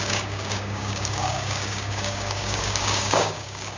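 Plastic courier bag and bubble wrap crinkling and rustling as they are handled and pulled open, loudest about three seconds in, over a steady low background hum.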